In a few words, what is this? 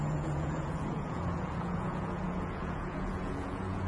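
truck engine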